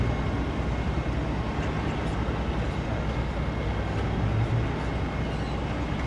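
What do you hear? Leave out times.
Diesel engine of Komatsu's autonomous mining haul truck running steadily as the truck drives slowly away, a low, even hum.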